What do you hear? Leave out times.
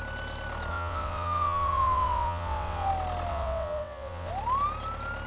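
Ambulance siren wailing slowly.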